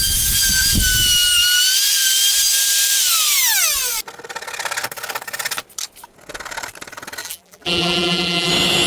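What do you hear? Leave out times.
A handheld router running at high speed, cutting a rabbet along the edge of a plywood panel.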